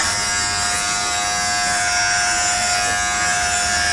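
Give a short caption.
Philips Norelco Multigroom 7000 electric trimmer running with a steady buzz as it shaves short hair off a man's scalp.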